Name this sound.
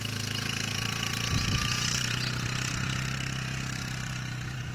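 ATV engine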